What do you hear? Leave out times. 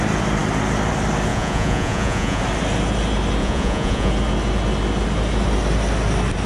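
Bosch IDS inverter heat pump outdoor unit running steadily in heat mode: a constant hum of the condenser fan and inverter compressor, with steady low tones.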